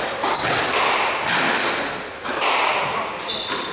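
Squash rally: the ball smacks off the rackets and the walls about once a second, each hit ringing in the court, with short squeaks of shoes on the wooden floor.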